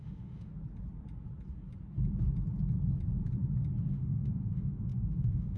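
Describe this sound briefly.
Steady low rumble of road and drivetrain noise inside the cabin of a 2021 BMW 530i xDrive on the move.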